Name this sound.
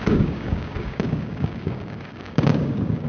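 fireworks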